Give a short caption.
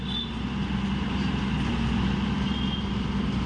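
Horizontal drilling rig's engine running steadily while it pushes the drill rod into the ground, with road traffic passing and a few short horn toots.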